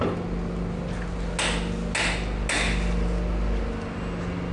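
Driver's door of a 2004 Chevy Trailblazer being opened: a light click from the handle, then three sharp clunks about half a second apart as the latch releases and the door swings open.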